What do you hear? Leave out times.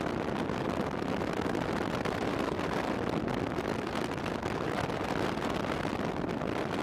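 Motorcycle riding at a steady cruising speed: a steady rush of wind over the microphone with the engine and tyre noise blended beneath it.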